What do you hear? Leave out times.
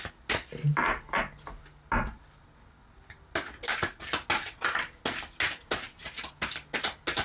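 A deck of tarot cards being shuffled by hand.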